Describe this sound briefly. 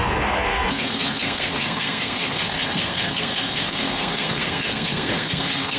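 Two small model steam engines, an 1896 horizontal engine and a Stuart 10H, running together on live steam.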